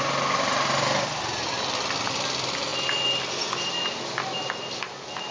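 A motor vehicle's engine running amid steady street noise, then several short high-pitched beeps from about halfway through.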